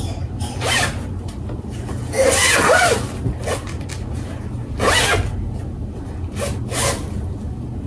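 Zipper on a bedding storage bag being pulled in about five short rasping strokes.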